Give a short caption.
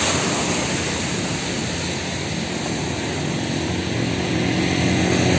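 Motor vehicles passing on a wet road.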